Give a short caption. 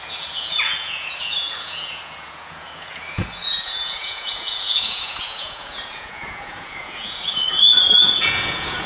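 Songbirds singing in the trees: bursts of high chirping, warbling phrases that come in two clusters, over a faint background hiss.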